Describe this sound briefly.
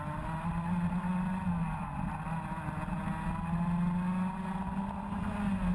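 Rotax Max Senior 125 cc single-cylinder two-stroke kart engine running at racing speed, heard up close from the kart. It rises in pitch on the straights and drops as the kart slows for corners, several times over.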